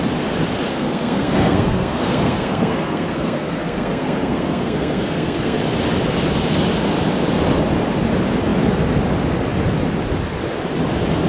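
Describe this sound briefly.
Sea surf breaking and washing against a rocky shore.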